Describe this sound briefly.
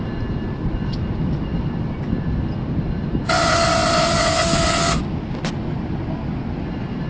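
NJ Transit train rumbling steadily at the platform.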